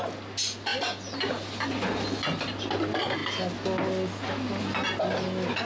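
Ceramic soup bowls and metal utensils clinking and clattering in quick, irregular knocks as a pho kitchen serves up bowls, over a steady low hum.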